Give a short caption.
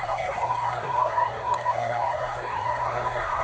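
Fire truck siren running while under way.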